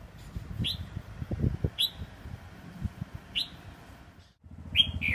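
A caged songbird gives three short, sharp chirps, each dropping quickly in pitch, spaced a second or more apart. After a brief break near the end, a quicker run of chirps follows over a steady low hum.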